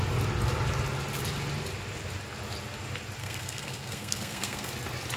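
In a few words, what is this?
vehicle engine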